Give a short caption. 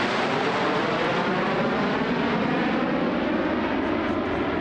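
A formation of CT-114 Tutor jets passing overhead, their single J85 turbojets giving a loud, even rush of jet noise. A slow up-and-down sweeping tone runs through it as the planes pass.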